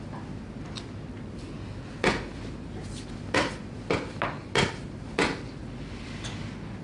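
Blitz chess moves: wooden chess pieces set down sharply on the board and the chess clock pressed, six quick knocks in all, the last five in a fast run between about three and five seconds in.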